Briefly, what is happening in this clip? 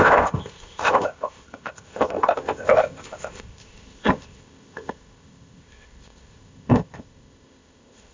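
Split wooden poles clattering and knocking against each other as they are laid down into a floor.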